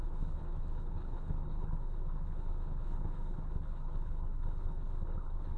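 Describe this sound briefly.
Heavy truck's diesel engine running steadily under load, a deep even drone with road noise, heard from inside the cab.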